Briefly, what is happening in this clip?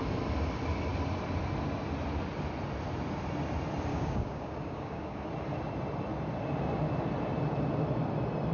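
Madrid Cercanías electric commuter train running along an underground platform and into the tunnel. It makes a steady, loud rumble of wheels on rail with faint thin squealing tones over it, echoing in the enclosed station.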